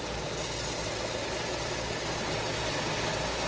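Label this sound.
tractor engine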